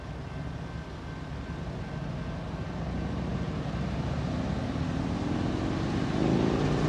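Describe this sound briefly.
BNSF diesel freight locomotive approaching and passing close by.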